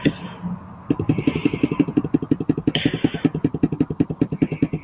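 A computer mouse making a fast, even run of faint clicks, about ten a second, for roughly four seconds. Two soft hisses come in during the run.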